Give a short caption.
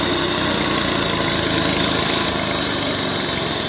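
Diesel-engined concrete floor saw cutting a wet concrete slab: a steady engine drone under load with the diamond blade's grinding hiss.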